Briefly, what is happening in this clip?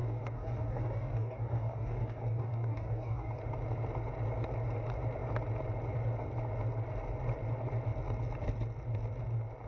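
Bicycle rolling along a paved path, heard through a handlebar-mounted action camera: a steady low rumble of wind on the microphone and road vibration, with small rattles and knocks from the bumpy surface.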